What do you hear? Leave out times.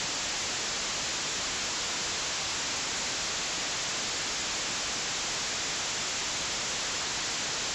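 Loud, steady static hiss that does not change: the recording's audio has dropped out into noise instead of sound.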